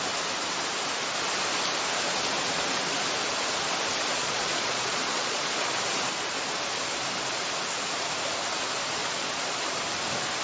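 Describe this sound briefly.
Torrential rain pouring steadily onto a flooded street.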